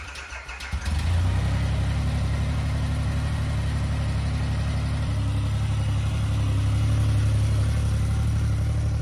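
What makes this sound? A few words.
motorcycle engine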